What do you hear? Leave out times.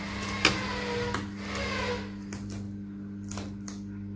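Paper and thin card rustling and tapping as folded paper flowers are handled and pressed onto a card vase.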